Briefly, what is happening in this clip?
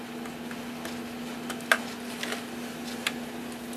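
Scattered clicks and knocks of small parts and a screwdriver being handled while bellows are screwed into a wooden cuckoo clock case.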